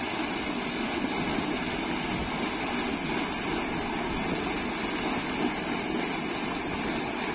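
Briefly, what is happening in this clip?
Water flowing steadily along a canal, a constant rushing wash.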